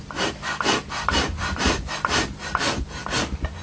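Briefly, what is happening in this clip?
A sheepskin pelt being scraped by hand with a tool during hand tanning.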